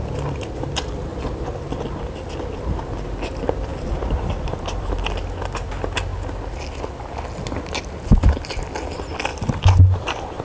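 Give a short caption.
A person chewing and biting food close to the microphone, with many sharp crisp crunches and clicks.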